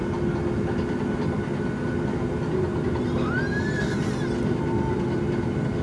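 Cabin noise inside a Boeing 737 MAX 8: a steady rumble with the low hum of its CFM LEAP-1B engines. A little past halfway, a baby gives one high squeal that rises and then falls.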